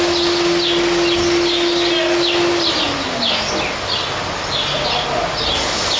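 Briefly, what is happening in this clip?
House sparrows chirping repeatedly in quick, short notes.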